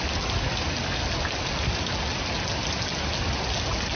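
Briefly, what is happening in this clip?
Rain falling on standing floodwater, with water trickling and running.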